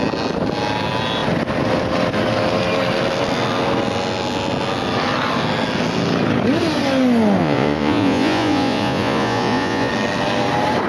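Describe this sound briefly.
Motorcycle engines of a riding group, heard from one of the moving bikes: several engines running and revving, with pitch sweeps as bikes accelerate and slow.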